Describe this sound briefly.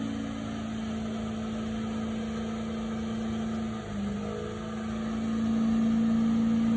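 Diesel pickup truck doing a burnout.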